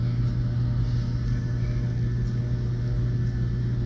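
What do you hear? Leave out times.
Steady low hum with faint background room noise, unchanging throughout.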